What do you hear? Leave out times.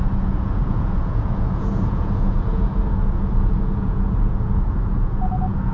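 Steady tyre and wind noise inside the cabin of a Kia EV6 electric car cruising at motorway speed, mostly a low rumble of the tyres on the road.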